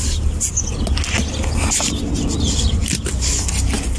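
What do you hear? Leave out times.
Outdoor pond-side ambience.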